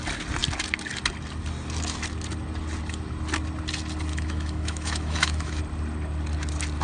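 Steady low drone of a boat engine on the water, growing slightly louder near the end, with scattered sharp clicks and knocks as a landed striped bass is handled on the shoreline rocks.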